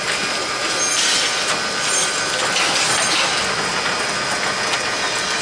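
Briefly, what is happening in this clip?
Aircraft wheels and a small caster tail dolly rolling over asphalt as a light plane is pushed by hand, a steady rumble with a few sharp clicks and knocks.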